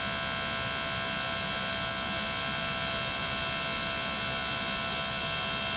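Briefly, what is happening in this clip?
Small liquid-circulation pump running continuously, a steady motor hum made of several held tones over a hiss.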